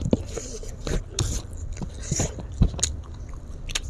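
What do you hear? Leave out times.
Close-miked chewing and biting: a person eating rice, fried mackerel and chili sambal by hand, with wet mouth clicks and smacks throughout.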